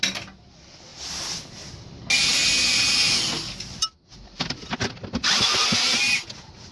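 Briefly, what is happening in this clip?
Small clicks, knocks and rattles of hands and tools working inside an open slot machine cabinet.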